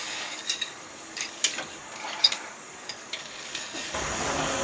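Metal utensil clinking and scraping against an aluminium pot as pasta is stirred, a few sharp clinks. About four seconds in, a steady rushing noise with a low rumble begins.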